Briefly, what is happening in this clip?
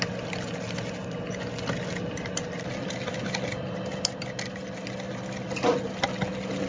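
A thick yogurt-and-spice marinade being stirred in a bowl: fast, even wet clicking and scraping of the utensil against the bowl.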